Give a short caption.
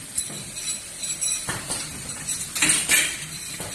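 Automatic glass pipette-forming machine running: glass tubes clink and rattle against the metal rack.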